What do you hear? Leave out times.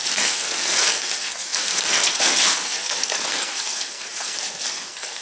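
Brown kraft packing paper crinkling and rustling as a pig roots through it and drags it about, with a rapid, irregular crackle throughout.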